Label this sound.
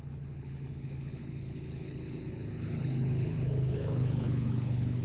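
track loader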